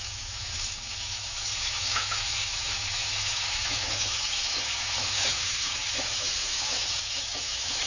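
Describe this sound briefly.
Potato and capsicum pieces sizzling in oil in a metal kadhai as chopped tomatoes go in and are stirred with a slotted metal spatula.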